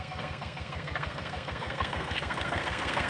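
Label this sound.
engine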